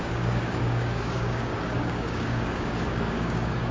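Steady low mechanical hum of a parking garage's ambience, with an even noisy rush over it and no distinct events.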